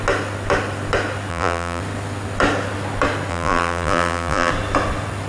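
Marker pen tapping and clicking against a writing board as a word is written, about a dozen sharp irregular clicks, roughly two a second, over a steady low hum.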